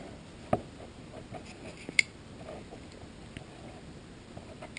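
Mostly near silence with a few faint clicks and ticks of hands handling thin insulated wires and heat-shrink tubing. The sharpest click comes about two seconds in.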